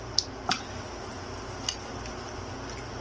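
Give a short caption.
Close-up eating sounds: scattered sharp little clicks and smacks of chewing and handling food with the fingers, about ten in all, over a steady low room hum.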